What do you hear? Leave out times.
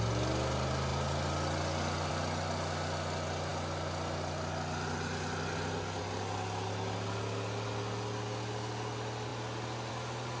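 Dodge Ram 1500 pickup doing a burnout with its rear tires spinning on a trailer's metal fender: the engine is revved up hard and held at high revs, its pitch creeping slowly higher.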